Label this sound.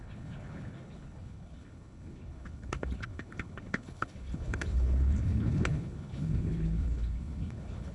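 wok stirring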